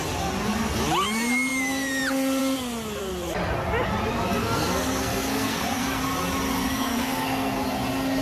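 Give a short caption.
Chainsaw engine being revved.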